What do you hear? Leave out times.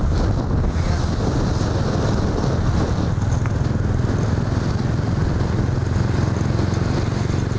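Riding noise from a moving motorcycle: a steady rush of wind on the microphone over the running engine, with a deep rumble throughout.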